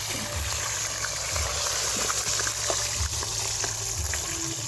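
Fish frying in hot oil: a steady sizzling hiss with small crackles and pops.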